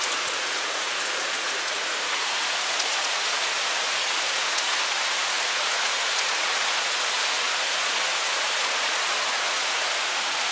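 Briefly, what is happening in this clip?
Thunderstorm downpour: heavy rain falling steadily on pavement and trees.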